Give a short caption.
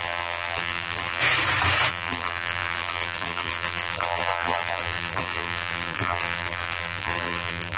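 Instant noodles and sweet corn sizzling in a nonstick pan as a wooden spatula stirs and scrapes them, with a steady hiss and scattered knocks of the spatula against the pan.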